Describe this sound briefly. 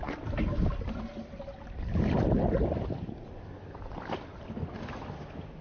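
Water splashing and sloshing with scattered small knocks and clicks.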